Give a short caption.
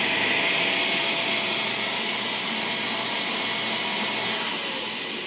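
Shark Navigator upright vacuum cleaner's motor switched on, starting abruptly and running steadily with a high whine.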